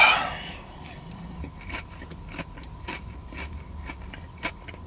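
A person chewing a mouthful of lettuce salad with chicken and mozzarella, the crisp leaves crunching in small irregular clicks. It opens with a short, loud rush of noise as the bite is taken.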